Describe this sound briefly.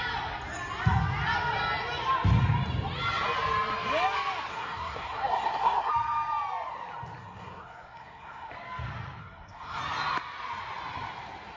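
Volleyball being played on a hardwood gym court: repeated thuds of the ball being struck and bouncing, and of players' feet, under indistinct calls and chatter from players and spectators, echoing in the gymnasium.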